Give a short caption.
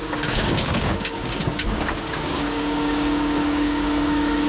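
Hydraulic machinery running with a steady whine that shifts slightly in pitch now and then, under repeated clanking and crunching of scrap metal as a grapple drops a crushed car body into the charging box of a scrap shear.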